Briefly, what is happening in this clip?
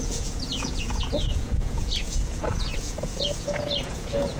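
Budgerigars chirping and chattering in quick, irregular short notes, the kind of budgie chatter played to encourage a female budgie to breed.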